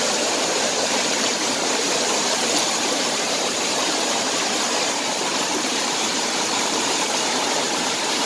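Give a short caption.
Shallow stream water rushing steadily over rock.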